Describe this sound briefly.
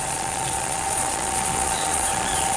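Steady, high-pitched buzzing of insects, over a constant mid-pitched tone and a low hum.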